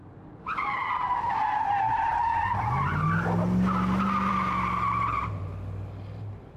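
Car tyres screeching: a loud, high squeal starts suddenly about a second in, breaks briefly midway and picks up again. A lower engine note rises beneath it and fades out near the end.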